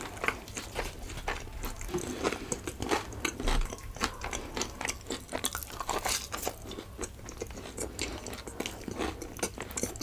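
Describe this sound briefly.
Close-miked eating of chhole bhature, fried puffed bread with chickpea curry: repeated biting and chewing mouth sounds.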